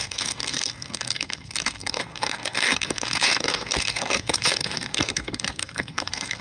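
Foil wrapper of a Pokémon card booster pack crinkling and tearing as it is worked open by hand: a dense, irregular run of sharp crackles.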